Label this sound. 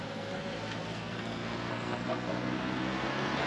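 engine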